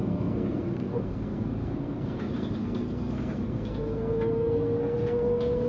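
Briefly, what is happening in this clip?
Mercedes-Benz Citaro G articulated bus heard from on board: its OM457 six-cylinder diesel and ZF Ecomat 6HP automatic gearbox pulling away under load just after the 1-2 shift.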